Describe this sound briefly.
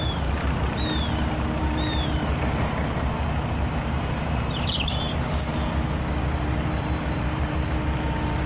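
Steady low drone of machinery working on a pond.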